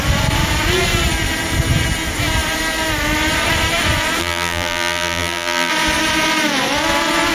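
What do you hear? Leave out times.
Small camera drone hovering and descending to land, its propellers giving a steady multi-toned whine that dips briefly in pitch a few times as it is steered.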